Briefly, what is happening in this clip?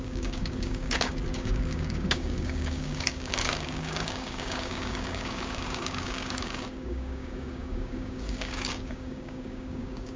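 Light plastic clicks, knocks and rattles from a cat toy being batted and knocked over on a carpet, scattered irregularly, over a steady electric hum.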